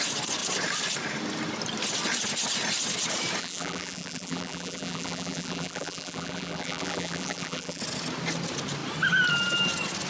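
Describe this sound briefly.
Hand scrubbing of a motor scooter's wet, soapy front wheel and brake disc with a small scrubber: quick, uneven scratchy rubbing strokes.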